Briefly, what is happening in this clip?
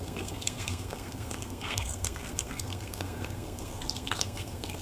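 A cat crunching dry kibble and freeze-dried chicken, close up.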